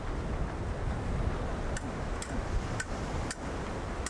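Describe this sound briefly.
Ocean surf washing onto a beach, with wind buffeting the microphone as a steady low rumble, and scattered sharp clicks throughout.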